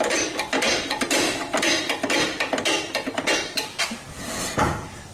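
Packard rear drum brake adjuster being backed off notch by notch with a tool after tightening until the wheel locked, to free the shoes from the drum: a run of sharp metallic clicks, a little over two a second. Near the end the clicking stops and the wheel is turned by hand, a softer rub.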